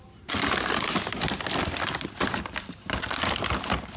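Plastic dog-treat bags crinkling and rustling as they are handled, starting about half a second in and stopping just before the end.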